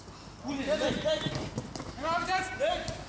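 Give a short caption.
Men shouting and calling out during a five-a-side football game, with a few sharp thuds of the ball being kicked on artificial turf.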